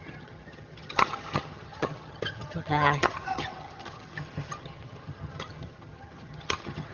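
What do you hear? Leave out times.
Badminton rally.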